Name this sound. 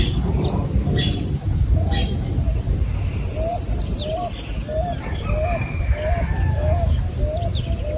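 bird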